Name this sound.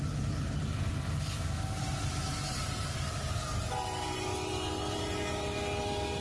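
train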